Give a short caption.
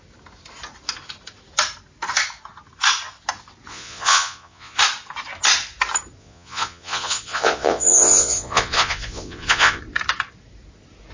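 Die-cast toy cars clicking and clinking as they are handled and set down, in irregular sharp taps.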